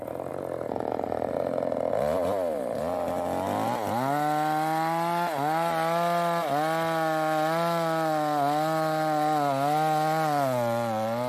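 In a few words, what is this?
chainsaw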